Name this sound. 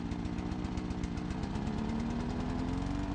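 lawnmower engine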